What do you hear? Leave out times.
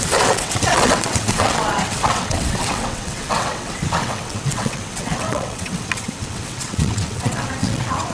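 Hoofbeats of a ridden horse moving around an indoor arena on sand footing.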